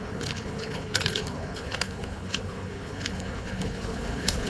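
Plastic drill-bit packaging being handled and opened: a few scattered sharp clicks and crinkles of stiff plastic, over a steady low hum.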